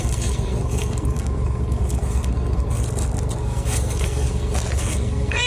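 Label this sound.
cat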